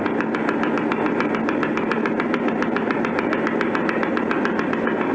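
Fun2Learn boat kiddie ride's drive motor and rocking mechanism running: a steady mechanical hum with a fast, even clicking throughout.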